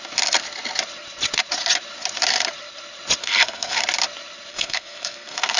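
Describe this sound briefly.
Blue painter's tape being pulled off the roll and torn in short, irregular crackling rips while it is wrapped around the grinder's stone to mask it.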